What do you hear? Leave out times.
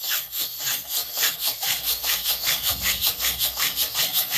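Homemade three-cylinder triple-expansion steam engine running.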